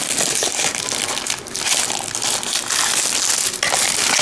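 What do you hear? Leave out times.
Clear plastic wrapping crinkling and rustling in irregular bursts as trading cards and boxes are handled.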